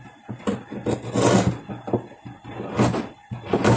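Kitchen knife slicing galangal thinly on a plastic chopping board: about six separate cutting knocks at uneven intervals, the loudest near the end.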